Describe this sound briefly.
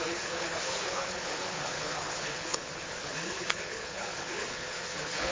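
A seam ripper cutting through the stitching of a soft-top's rear-window seam.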